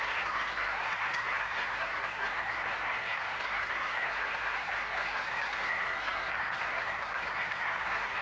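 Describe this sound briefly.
Audience applauding steadily: a dense, even clapping from a full hall that holds at one level throughout.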